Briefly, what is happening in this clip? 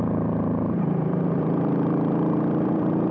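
Suzuki VL800 Volusia's V-twin engine and exhaust running under way. The engine note steps up or down abruptly several times and climbs slowly between the steps.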